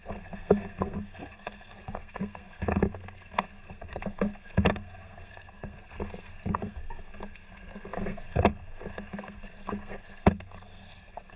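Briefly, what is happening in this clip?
Folding sea kayak being paddled.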